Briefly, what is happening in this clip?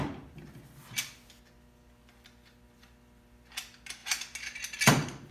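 Bar clamps being set and screwed tight on a wooden board at the bench edge: scattered clicks and small knocks of the clamp screw and metal jaws.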